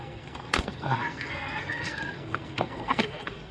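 A few sharp clicks and knocks of hand tools being handled in an engine bay during cylinder-head removal, the loudest about half a second in and two more around two and a half seconds in, with a chicken clucking in the background.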